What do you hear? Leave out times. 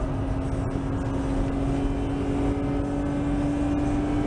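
Nissan Skyline R33's RB20E 2.0-litre straight-six engine, heard from on board, pulling hard down a straight with its note slowly rising in pitch.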